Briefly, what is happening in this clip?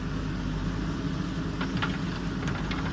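JCB backhoe loader's diesel engine running steadily as the backhoe arm digs.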